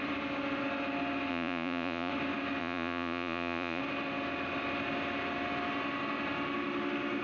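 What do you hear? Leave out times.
Red chilli powder grinding plant running: the grinder, blower and cyclone machinery make a loud, steady mechanical drone with several steady hum tones as dried chillies are fed through.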